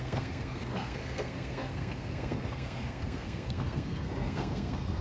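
Wind buffeting the microphone over water splashing and washing along the hull of an electric pedal boat under way, with a steady low hum underneath.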